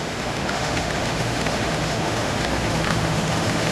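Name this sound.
rain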